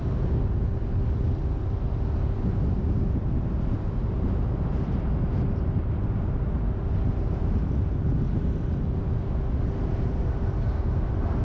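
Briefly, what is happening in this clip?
A car driving on a city road.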